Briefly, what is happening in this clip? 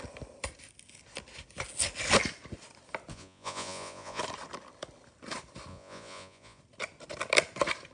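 Cardboard blister-card packaging of toy cars being torn open by hand, with irregular ripping and crinkling and a few louder rips along the way.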